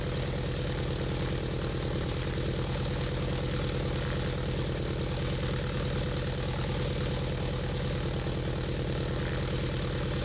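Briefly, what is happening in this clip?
Jacobs R-755-B2 seven-cylinder radial engine of a Cessna 195B, with its propeller turning, idling steadily at an even speed.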